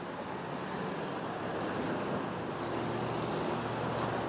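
Cars driving over a railroad grade crossing, with engines and tyres passing close by and growing slightly louder. A fast, high-pitched ticking joins for about a second past the middle.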